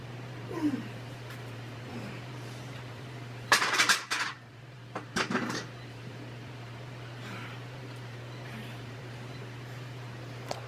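Heavy 100-pound hex dumbbells clanking against a metal rack as they are set down: a loud, ringing clatter of several hits about three and a half seconds in, then a shorter clank a second later. A steady low hum runs underneath.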